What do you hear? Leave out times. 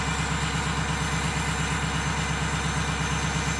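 Ford 6.0-litre Powerstroke V8 turbodiesel idling steadily at the exhaust tip, warming up after a cold start.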